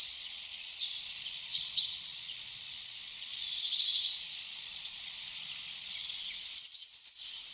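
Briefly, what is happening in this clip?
Several songbirds calling in winter woodland.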